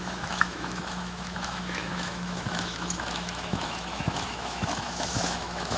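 Horse's hoofbeats on the soft dirt of an arena as it jogs and lopes under a rider: a run of uneven, muffled thuds over a faint steady low hum.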